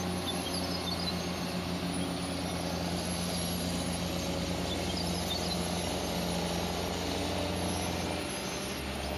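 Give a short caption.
Diesel engines of a Caterpillar 315D L excavator and a Caterpillar 725 articulated dump truck running.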